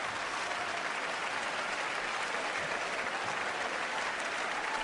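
Stand-up comedy audience applauding steadily.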